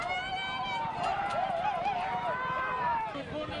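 Spectators shouting to urge on racehorses in a two-horse match race, with a sharp yell just after the start and a long, drawn-out call held for about two seconds.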